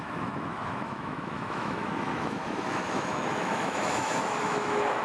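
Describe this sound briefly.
Distant freight train led by diesel locomotives approaching, a steady noise slowly growing louder.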